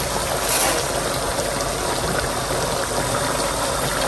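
Mutton pieces boiling hard in a large pot with only a little water left: a steady bubbling hiss, with a brief louder rush about half a second in.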